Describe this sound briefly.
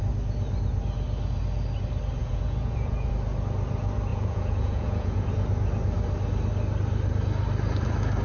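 Diesel locomotives of a CSX freight train running.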